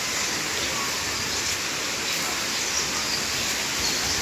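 Steady outdoor background noise, with a few faint high bird chirps near the end.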